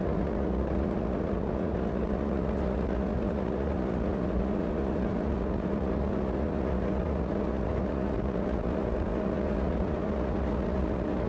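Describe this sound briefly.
Vehicle engine running at a steady speed with road noise: a constant hum that does not rise or fall.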